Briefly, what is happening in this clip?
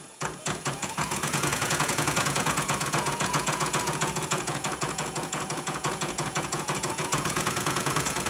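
Portable computerized embroidery machine stitching a design at a fast, even rhythm, with a faint motor whine that drifts up and down in pitch.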